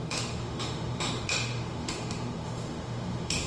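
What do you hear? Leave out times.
Metal spoon clinking and scraping against a ceramic plate while scooping up rice, in a string of short, sharp clinks, with chewing between them.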